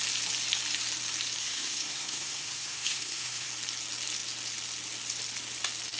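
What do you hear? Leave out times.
Chicken frying in a pan on the stove.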